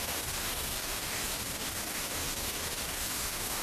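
Steady hiss with a low hum underneath: the background noise of the recording microphone between the narration.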